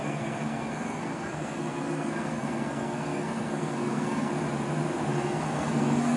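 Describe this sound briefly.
ScotRail Class 170 Turbostar diesel multiple unit pulling away along the platform.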